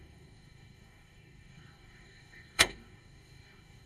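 A 65 A three-pole magnetic contactor pulling in with a single sharp clack nearly three seconds in, as the over/under voltage monitor is set back into range and re-energises its coil, restoring the three-phase supply. A steady low hum runs underneath.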